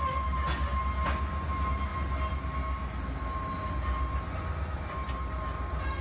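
Diesel locomotive rolling slowly past, its engine giving a steady low rumble, with a steady high-pitched wheel squeal over it and a couple of sharp metallic clicks about a second in.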